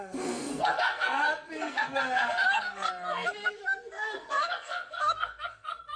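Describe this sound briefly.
A group of people laughing together.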